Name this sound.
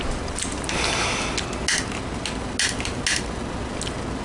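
clicks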